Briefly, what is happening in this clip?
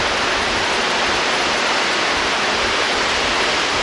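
Steady rushing outdoor noise.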